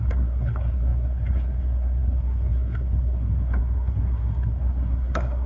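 Steady low hum with scattered faint clicks and ticks at irregular intervals, the sharpest about five seconds in.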